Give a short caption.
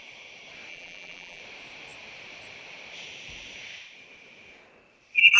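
Steady hiss of an open audio line in a web conference.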